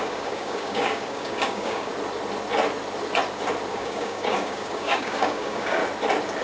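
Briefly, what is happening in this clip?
Bosch Logixx WAS32461 front-loading washing machine tumbling its load in the prewash.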